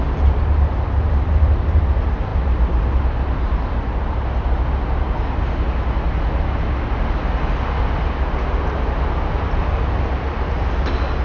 Mostowa, Gorzów Wielkopolski, Polska - Cathedral.
Cathedral renovations after the big fire in 2017 and the city noises.
23 April 2020, 16:03